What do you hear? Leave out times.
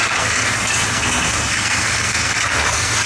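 Komatsu PC350 hydraulic excavator's diesel engine running steadily under digging load, with short bursts of knocking and scraping as the steel bucket works through broken rock.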